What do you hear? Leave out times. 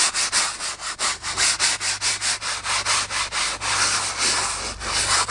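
Hand scrub brush scrubbing a wet, foamy cloth seat in fast back-and-forth strokes.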